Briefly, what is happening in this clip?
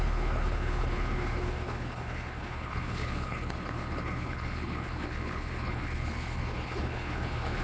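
Outdoor air-conditioner condensing unit running during refrigerant charging: a steady hum of compressor and condenser fan.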